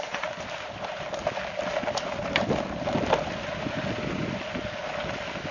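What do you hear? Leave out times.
Mountain bike rolling fast down a rocky dirt singletrack: wind rushing over the microphone and tyres running on dirt, with a steady hum underneath and scattered sharp clicks and knocks from stones and the bike's rattle.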